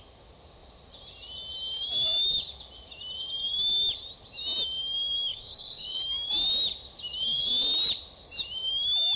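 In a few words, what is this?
bald eagle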